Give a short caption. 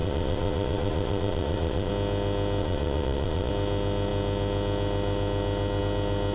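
Self-launching motorglider's engine and propeller running steadily under power, heard from inside the cockpit: a loud, unchanging hum with a fast even pulse.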